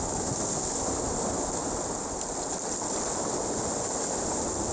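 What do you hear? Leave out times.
Sea surf washing over shore rocks.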